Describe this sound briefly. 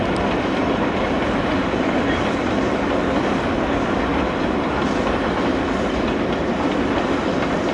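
A JS 2-8-2 steam locomotive working hard to start a heavy coal train, heard from afar as a steady rushing noise.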